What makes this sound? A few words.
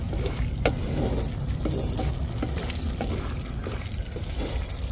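chicken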